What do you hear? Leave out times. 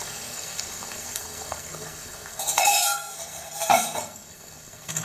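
Beaten eggs sizzling as they are poured into hot oil in an aluminium kadai.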